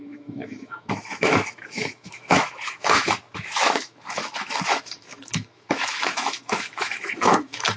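Foil wrappers of 2015 Bowman Jumbo baseball card packs crinkling and being torn open by hand, in a quick, irregular run of crackles and rips.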